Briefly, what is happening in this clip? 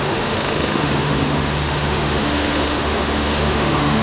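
Helicopter running on its pad during engine warm-up, rotor turning, a steady drone mixed with nearby idling road traffic.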